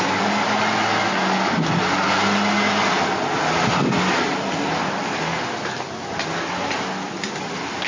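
Low steady mechanical hum under a rushing noise that swells towards the middle and fades, with a soft knock about one and a half seconds in and a louder one about three and a half seconds in.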